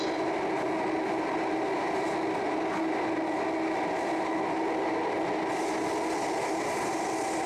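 SMRT C830 metro train running between stations, heard from inside the carriage: steady running noise with a constant hum. A higher hiss joins about five and a half seconds in.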